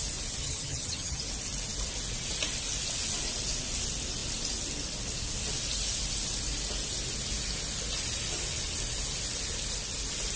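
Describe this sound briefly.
Spice-coated murrel fish pieces shallow-frying in hot oil in a nonstick pan: a steady sizzle, with a few light clicks of a slotted spatula against the pan.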